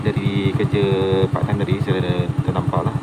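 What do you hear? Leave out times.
Small motorcycle engine idling with a steady, even pulse, while a voice-like pitched sound comes and goes over it several times.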